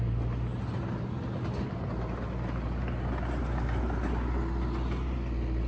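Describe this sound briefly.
Komatsu D20A crawler bulldozer's diesel engine running steadily under load, with scattered clicks and rattles of tracks and stone.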